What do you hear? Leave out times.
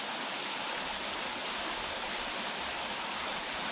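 A stream running steadily, an even, unbroken wash of water noise.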